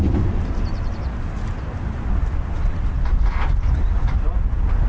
ostrava, lunapark IV, day after
Česko, European Union